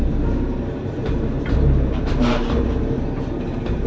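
Freight train of loaded limestone hopper wagons rolling past close by: a steady low rumble with sharp wheel clacks over the rail joints about once or twice a second.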